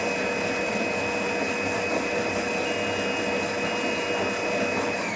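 Froothie Thermo Cook Pro M 2.0 kitchen machine running its blade at speed 7, blending the lemon curd mixture with a steady high whine. Near the end the motor winds down and the whine falls in pitch.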